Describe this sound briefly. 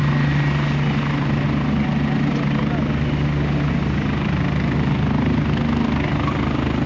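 Medical helicopter's turbine engines and rotor running steadily on the ground.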